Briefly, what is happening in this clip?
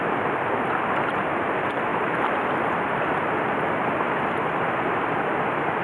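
Shallow mountain river rushing steadily over boulders in a riffle, a continuous even rush of water.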